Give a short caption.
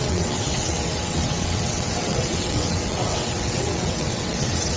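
Tap water running onto boiled noodles in a plastic colander to rinse them: a steady splashing hiss.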